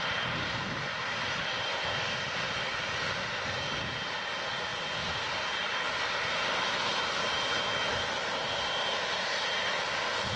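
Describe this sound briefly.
Air Canada Boeing 777-300ER's twin GE90 turbofans running as the airliner taxis, a steady high whine over a broad rumble.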